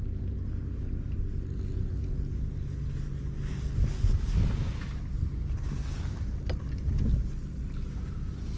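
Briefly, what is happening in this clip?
A steady low hum.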